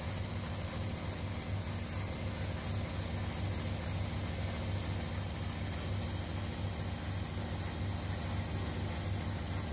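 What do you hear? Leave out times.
Beko WM6152W front-loading washing machine on its spin cycle, the drum turning at high speed with a steady low hum and a steady high-pitched whine.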